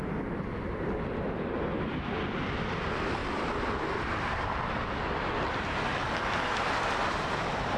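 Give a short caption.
Jet engines of a taxiing Boeing 777 running at low thrust: a steady rumble.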